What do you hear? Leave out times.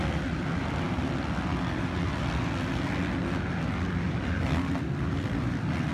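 A pack of motocross dirt bikes racing past, several engines revving together in one loud, unbroken drone.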